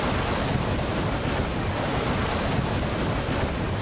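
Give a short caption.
Rushing whitewater of a river rapid heard from a canoe running through it, with wind buffeting the microphone.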